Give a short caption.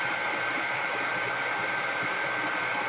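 Heat gun running steadily, its blower giving a faint even hiss with a thin steady whine, drying a coat of Mod Podge.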